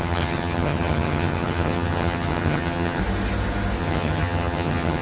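Felt-tip pen writing on a sheet of paper in a run of short, faint strokes, over a steady low electrical hum.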